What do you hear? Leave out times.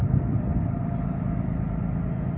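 CSX GE ES44AH diesel locomotive approaching a grade crossing: a low rumble builds.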